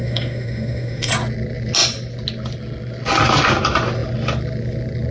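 Handling noise: a few sharp clicks, the loudest about one and a half seconds in, then a short rustle, as a plastic skincare tube is handled.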